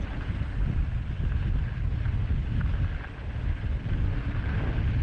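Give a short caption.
Wind rushing over the microphone of a mountain bike's camera on a fast downhill run, with tyre noise from the loose dirt and gravel trail.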